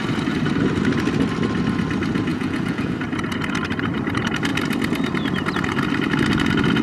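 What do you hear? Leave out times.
Single-cylinder diesel engines of Kubota two-wheel walking tractors running steadily as they haul trailers loaded with rice sacks.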